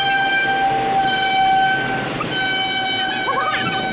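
A horn sounding one long, steady, high note, broken briefly about two seconds in and then resuming. Voices shout near the end.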